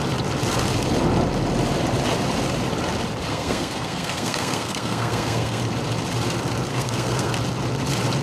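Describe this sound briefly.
Wind-driven rain beating on a moving vehicle, with a steady hum of road and engine noise.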